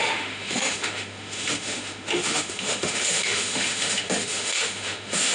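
A cardboard box and its packed parts being handled: irregular knocks, taps and scrapes as the flaps and inserts are moved about.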